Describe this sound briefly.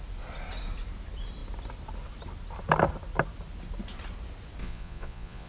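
A few light knocks and clicks over a low steady rumble, with faint bird chirps in the background.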